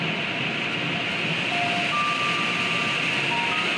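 Automatic car wash tunnel heard from inside the car: a steady hiss of water spraying over the windshield and body, with the wash machinery running, growing a little louder about halfway through. A few faint held tones at different pitches sound over it.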